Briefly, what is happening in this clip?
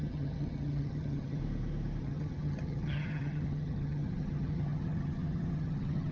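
Pickup truck engine idling steadily.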